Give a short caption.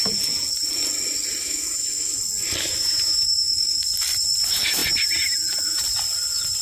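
Steady high-pitched insect drone.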